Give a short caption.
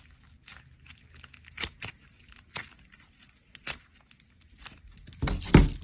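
Hands squeezing and kneading soft clay packed with dried plaster-clay chips, giving a continual run of small crackles and crinkles.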